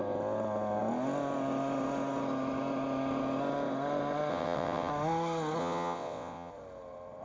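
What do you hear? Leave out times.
FG Modellsport 1/5-scale two-wheel-drive RC car's two-stroke petrol engine at high revs.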